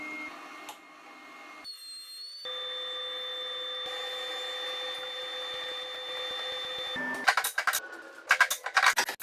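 Woodshop machine and tool sounds in quick cuts: a steady saw whine through the middle, then a loud burst of rapid clicking and rattling near the end as bar clamps are slid and tightened on a glue-up.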